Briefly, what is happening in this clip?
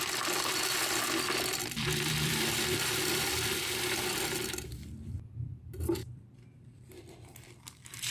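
Small pellets of base fertilizer and aquarium soil granules poured into a small glass tank, rattling onto the glass bottom and stones. There are a few separate pours.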